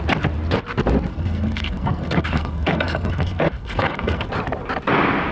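Repeated sharp knocks and clatter of plywood parts and tools being handled and fitted together. About four and a half seconds in, a rushing noise starts suddenly.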